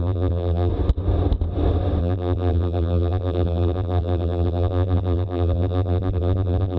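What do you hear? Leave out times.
Steady wind rush buffeting the microphone of a camera on a road bike ridden at racing speed, a low, unbroken rumble.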